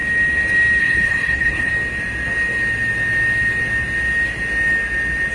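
A steady, high-pitched pure tone, with a fainter tone just below it, held without fading over a low hum: a sustained ringing tone played as a healing sound.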